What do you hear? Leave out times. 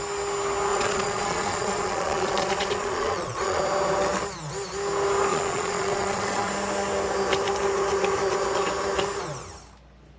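Handheld stick (immersion) blender running steadily with a motor whine, blending hot oils and water into a lotion-cream emulsion in a stainless steel pot.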